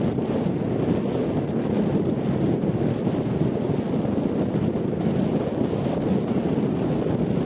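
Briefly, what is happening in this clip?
Steady wind buffeting the microphone, a dense low rush with no breaks.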